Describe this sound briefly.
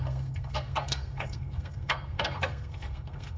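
Diesel fuel pouring and splashing from a truck fuel tank's outlet into a plastic tub while a valve is threaded on.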